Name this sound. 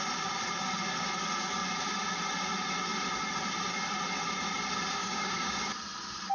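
steam locomotive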